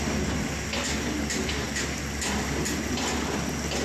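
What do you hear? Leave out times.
Heavy diesel machinery running steadily.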